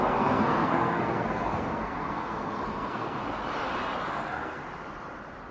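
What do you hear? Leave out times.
Road traffic.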